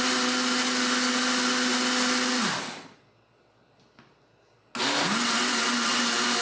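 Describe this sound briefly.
Countertop blender mixing oil and lye solution with liquid detergent into soap batter, in two runs.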